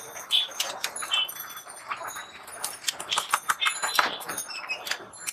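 Metal spatula and slotted spoon clinking and scraping against a pan of hot oil as kheta puri are turned and lifted, with a hiss of frying oil underneath. The clinks come irregularly, several a second, some with a short metallic ring.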